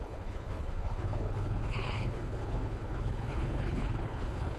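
Motorcycle engine running steadily under way, with wind and road noise. Brief high-pitched blips come about two seconds in and again near four seconds.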